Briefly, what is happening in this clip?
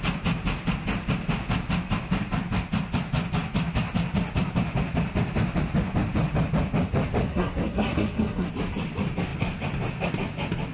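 OO gauge model trains running on the track.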